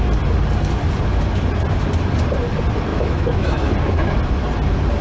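Hankyu 8000 series electric train heard from inside the passenger car while running: a steady low rumble of wheels on the rails, with faint steady tones above it.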